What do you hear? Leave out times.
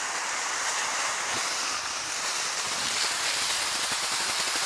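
Skis gliding fast over crusted snow: a steady crackling hiss packed with small crunches.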